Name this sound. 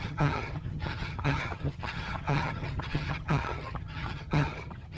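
runner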